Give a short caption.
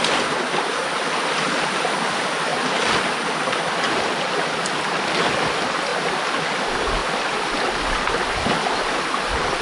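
Steady rush of a mountain stream running nearby, with a few faint clicks and rustles as tent poles and fabric are handled.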